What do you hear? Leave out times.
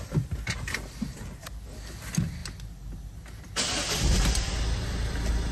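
A few sharp clicks.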